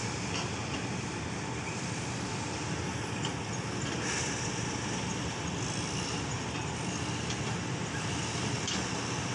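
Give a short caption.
Heavy diesel engines of Sany SY365H hydraulic excavators running under load while digging, a steady low drone with a few sharp knocks.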